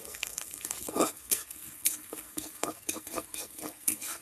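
Sliced onions sizzling in hot oil in a metal kadai, with a flat metal spatula scraping and knocking against the pan about twice a second as they are stirred.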